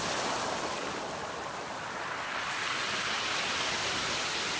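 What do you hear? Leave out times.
Small waves breaking and washing up over a pebble beach.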